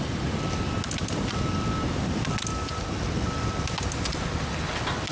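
Roller ski wheels rumbling steadily on asphalt, with sharp irregular clicks of ski pole tips striking the pavement.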